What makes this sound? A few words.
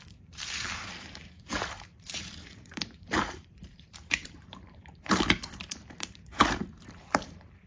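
slime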